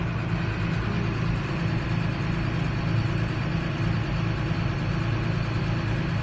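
John Deere 7530 tractor's six-cylinder diesel engine running steadily, heard from inside the cab as a low, even drone.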